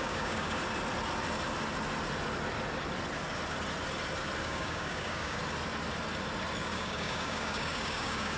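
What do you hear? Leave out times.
A tractor's diesel engine running steadily at a constant speed, a continuous mechanical drone.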